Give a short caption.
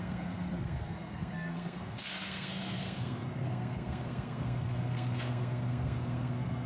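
McNeilus rear-loader garbage truck running with a steady low hum.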